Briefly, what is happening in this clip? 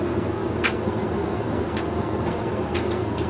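Hoover Link X Care HLX C10DRGR condenser dryer running a Lingerie cycle: a steady hum from the turning drum and fan.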